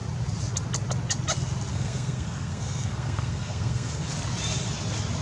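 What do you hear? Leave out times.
A steady low outdoor hum.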